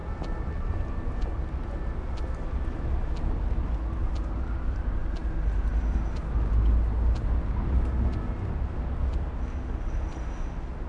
walking along popular promenade in Poznan during early hours. only a handful of people walk by, garbage man do their job, almost all shops are closed, pretty quiet and not much activity (roland r-07)
województwo wielkopolskie, Polska, 6 October 2020